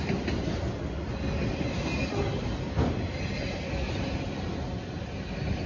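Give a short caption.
Freight train of tank cars, boxcars and autorack cars rolling past close by, steel wheels running steadily and loudly over the rails.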